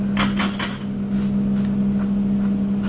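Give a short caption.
A cloth rubbed briskly over the crust of a flatbread in its pan, a fast steady scratching.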